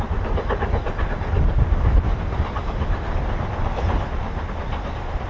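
Distant steam locomotive approaching, heard faintly under heavy wind buffeting on the microphone. A single sharp click right at the start.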